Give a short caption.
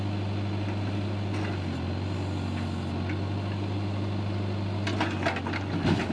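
Case backhoe loader's diesel engine running steadily, its note stepping up and down several times as the backhoe hydraulics take load.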